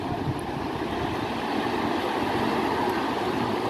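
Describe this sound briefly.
Steady rumbling noise of wind buffeting the microphone over the wash of breaking surf.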